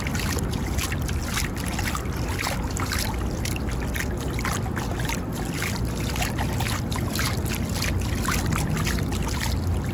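Small waves lapping and splashing against a rocky seawall at the waterline, with irregular little splashes over a steady low rumble.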